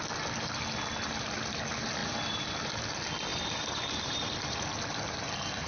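Chicken gravy bubbling steadily in a kadhai while a thick seed paste is poured into it from a mixer jar.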